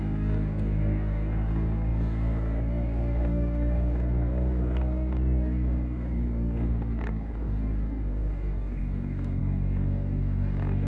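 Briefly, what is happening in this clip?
A car's engine running as the car drives along a snow-covered road, heard from inside the cabin.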